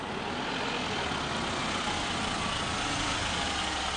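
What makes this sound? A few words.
car engine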